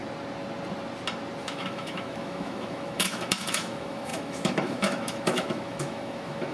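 Screwdriver and small screws clicking against the sheet-metal control plate of a propane furnace while the screws are picked up and driven back in: a string of irregular sharp metallic clicks. Under them runs a steady background hum that stops near the end.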